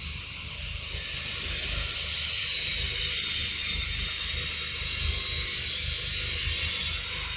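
Loud, high-pitched insect buzzing, swelling about a second in and fading near the end.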